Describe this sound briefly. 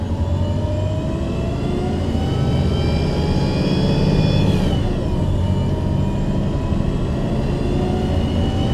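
Onboard sound of a MAN Lion's City G articulated CNG bus with a Voith automatic gearbox. The engine and gearbox whine falls as the bus slows.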